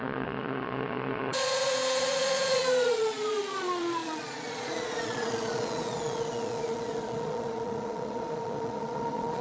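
Router table with a flush-trim bit and shop-vacuum dust extraction running together. About two and a half seconds in, one motor is switched off and its whine falls in pitch as it spins down, while the other keeps running steadily.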